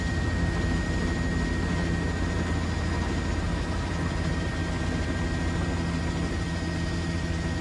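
Steady, distant aircraft engine rumble with a faint high steady whine, holding an even level without a clear swell or fade.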